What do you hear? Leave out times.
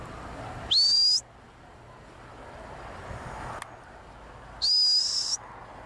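A sheepdog handler's whistled commands.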